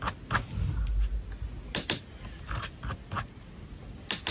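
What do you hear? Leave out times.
Irregular sharp clicks from a TC55H CNC controller being worked by hand: its side MPG handwheel turned notch by notch, with keys pressed. Some clicks come singly, others in quick runs of several.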